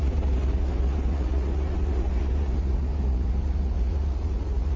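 Steady, loud low rumble on the open deck of the KMP DLN Oasis ferry under way at sea: the ship's engine drone and water rushing along the hull, with wind buffeting the microphone.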